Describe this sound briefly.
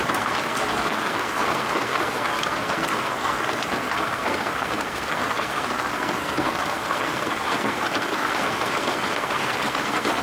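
Steady, faint rainfall: an even patter of raindrops with no thunder.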